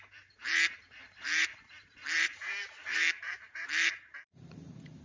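White domestic duck quacking: about six loud quacks a little under a second apart, stopping about four seconds in.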